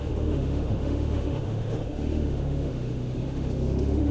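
SPARK SP200R-28 motorcycle's 198 cc four-stroke engine running under way on a dirt track, the revs picking up and the sound growing louder about three and a half seconds in.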